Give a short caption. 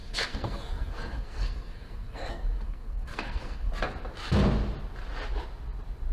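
Irregular knocks and clatter.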